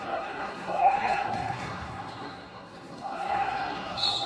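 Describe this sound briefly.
Handball bouncing on a sports hall floor during play, amid overlapping shouts and calls from players and spectators.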